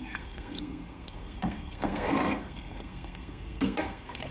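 Metal spoons clinking and scraping on ceramic bowls and a plate during a meal: a few sharp clicks, with a longer scrape about two seconds in. A short low sound comes near the end.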